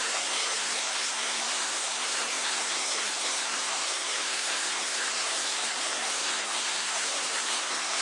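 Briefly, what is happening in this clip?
Tall waterfall falling into a pool: a steady, even rush of water, mostly a bright hiss with little low rumble.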